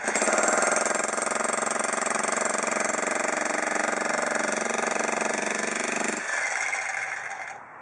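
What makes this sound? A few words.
jackhammer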